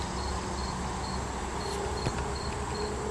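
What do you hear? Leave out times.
Outdoor ambience with a low rumble.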